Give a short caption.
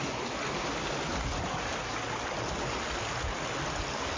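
A small creek running steadily, a continuous rushing of water, with low rumbles of wind on the microphone.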